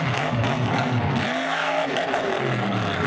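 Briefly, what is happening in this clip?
King Sling mega truck's engine revving hard, its pitch rising and falling again and again as the throttle is worked.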